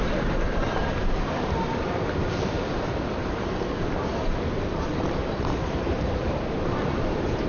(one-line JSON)
{"title": "Ankunft und Aussteigen in Basel", "date": "2011-07-09 18:20:00", "description": "Basel Bahnhof, Ausstieg und Weiterfahrt im Tram", "latitude": "47.55", "longitude": "7.59", "altitude": "258", "timezone": "Europe/Zurich"}